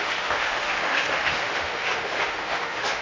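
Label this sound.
applause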